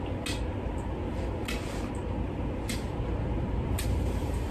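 Four faint, sharp ticks evenly spaced a little over a second apart, like a regular ticking, over a low steady hum.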